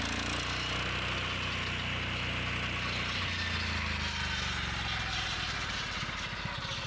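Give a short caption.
Lucas Mill swing-blade circular sawmill running at full speed as the blade rips through a log.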